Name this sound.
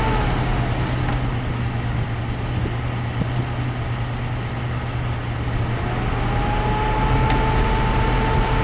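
A/C compressor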